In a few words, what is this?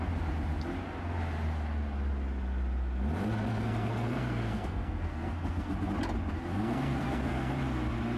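car engine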